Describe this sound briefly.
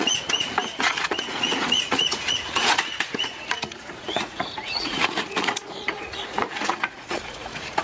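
Wooden planks knocking and clattering as boards are pulled off a woodpile and thrown aside.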